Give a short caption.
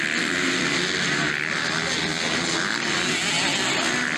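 Motocross dirt bike engines (250cc and 450cc race bikes) revving hard and changing gear as they ride the track, the pitch rising and falling.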